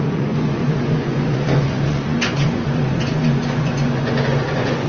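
Steady low hum of an elevator cab's ventilation fan, with a few faint clicks in the middle.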